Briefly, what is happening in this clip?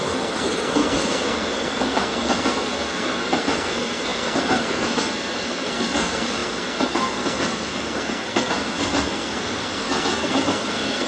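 Long container freight train running past, its wagons' wheels clicking steadily over rail joints and points.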